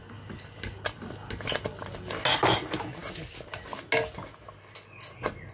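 Wooden spoon stirring a thick xalwo mixture in a stainless steel pot, knocking and scraping against the pot's sides and bottom, with a pair of loud knocks about two and a half seconds in.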